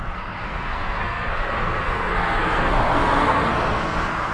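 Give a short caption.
Jet engine noise from a taxiing DHL Boeing 777 freighter's twin GE90 engines, heard as a rushing sound that swells and fades several times.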